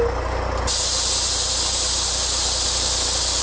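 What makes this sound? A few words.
dump truck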